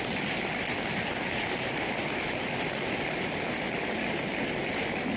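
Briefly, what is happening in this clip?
Audience applauding: a dense, steady clatter of many hands clapping at once.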